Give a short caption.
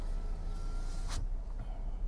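Hyundai Venue moving slowly, heard from inside the cabin: a steady low engine and road rumble with a few light clicks and creaks.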